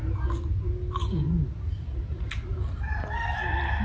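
A rooster crowing, with a single sharp click about two and a half seconds in.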